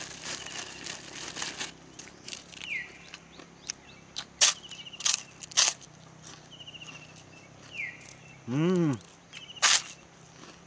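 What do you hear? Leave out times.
A plastic bag crinkling and rustling around a bread roll as it is handled and eaten, with sharp clicks in between.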